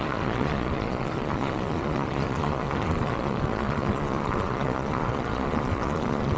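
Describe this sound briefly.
Steady city-street noise of traffic, with wind on the microphone.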